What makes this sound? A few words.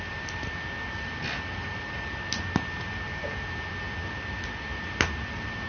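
construction toy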